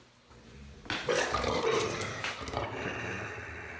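A dog vocalizing: a quick run of short calls starting about a second in, followed by a quieter drawn-out sound.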